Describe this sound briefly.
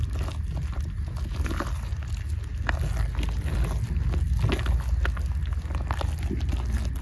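A gloved hand squeezing and kneading a wet mixture of egg yolks and chopped herbs in a stainless steel bowl.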